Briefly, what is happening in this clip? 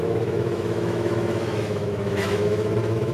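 Brabham BT52's BMW M12/13 1.5-litre turbocharged inline-four Formula 1 engine running at a steady idle.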